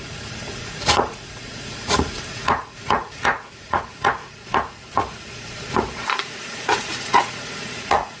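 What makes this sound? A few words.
knife chopping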